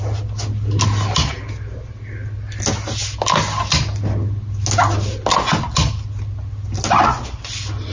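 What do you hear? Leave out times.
Green heat-resistant tape being pulled off, torn into short strips and pressed down over sublimation paper on a puzzle blank: a string of irregular sharp clicks and crackles with light paper handling.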